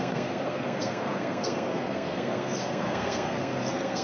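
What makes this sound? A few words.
birds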